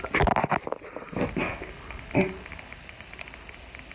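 A quick cluster of loud knocks and thumps about half a second in, followed by low rustling and a brief spoken "yeah".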